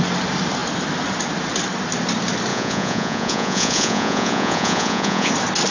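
Street background noise: a steady low hum with scattered light clicks and ticks, more of them in the second half.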